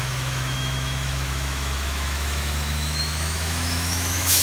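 Dodge Ram's Cummins diesel running hard and steady, with a faint whistle climbing in pitch. About four and a half seconds in, a loud hiss starts as a fire extinguisher is discharged into the engine bay.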